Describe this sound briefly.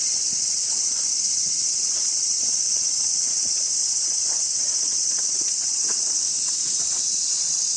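Dense, steady, high-pitched chorus of summer insects without a break.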